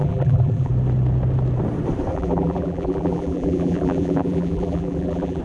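Toyota FJ Cruiser rolling slowly over a snowy trail, heard from a camera mounted low beside the front tyre: a loud rumble of tyres on snow and wind buffeting the microphone. A steady low engine hum drops away about two seconds in.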